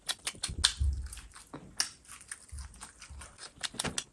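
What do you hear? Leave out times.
Close-miked eating: chewing and biting on chicken feet, a dense run of irregular clicks and crackles.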